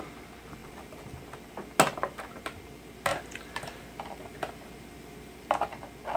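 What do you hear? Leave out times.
Plastic clicks and snaps as the white plastic cover of a TiVo Bolt is unclipped and lifted off its case by hand.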